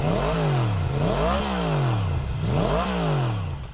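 Motorcycle engine revved up and down three times, each rise in pitch falling back again, then fading out near the end.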